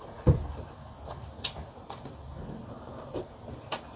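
A person eating on a close microphone, with scattered short wet mouth clicks and smacks of chewing. A dull knock about half a second in is the loudest sound.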